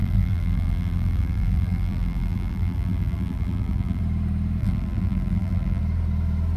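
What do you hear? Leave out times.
Suzuki GSX1300R Hayabusa's inline-four engine idling steadily, with an even, unchanging tone.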